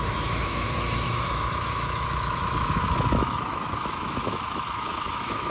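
Road traffic and vehicle engines heard while travelling along a busy road, with a dense low rumble and a steady high whine that weakens after about four seconds.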